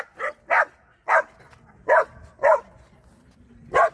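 Puppy barking: about six short, sharp barks in the first three seconds, each one separate, with brief pauses between.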